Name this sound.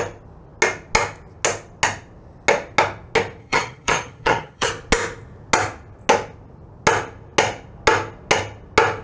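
hammer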